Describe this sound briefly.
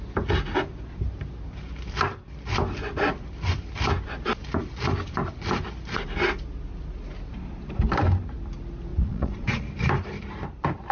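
Kitchen knife chopping on a wooden cutting board in many sharp, irregular knocks, some in quick runs, as it cuts enoki mushrooms, garlic chives and a tomato.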